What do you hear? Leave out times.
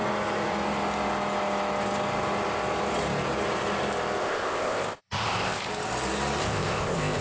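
UAZ-469 off-roader's engine pulling under load as it crawls up a steep gully.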